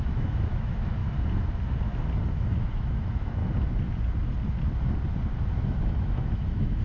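Steady wind rush buffeting an action camera's microphone while riding a 2022 Honda Grom motorcycle, with its small single-cylinder engine running evenly underneath.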